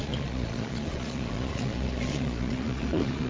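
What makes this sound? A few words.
room tone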